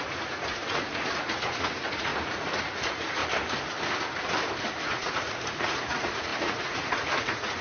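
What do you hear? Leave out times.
Heavy rain mixed with hail falling steadily, a dense patter of many small hits.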